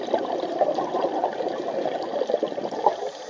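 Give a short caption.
Underwater sound picked up through a dive camera's housing.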